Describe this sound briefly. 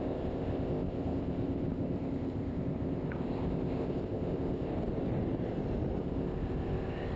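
Daihatsu Charade G102 being driven on a track: steady loud engine and road rumble, heavily mixed with wind buffeting on the outside-mounted camera's microphone.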